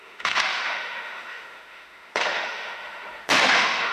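Aerial fireworks shells bursting in a public display: a quick double bang about half a second in, another just past two seconds, and the loudest near three and a half seconds, each trailing off over a second or so.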